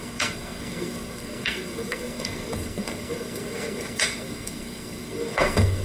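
Four sharp clicks and taps, spaced a second or more apart, the last two the loudest: a small spatula knocking against the rim of a disposable foil pie pan while loosening a potato crust.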